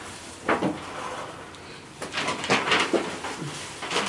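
Knife cutting and scraping through a raw pork leg on a wooden table, heard as a few short knocks and scrapes, one about a second in and a cluster between two and three seconds in.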